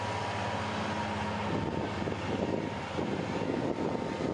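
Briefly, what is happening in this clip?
Heavy construction machinery at a pipeline dig. A tracked excavator's diesel engine runs steadily with a constant whine.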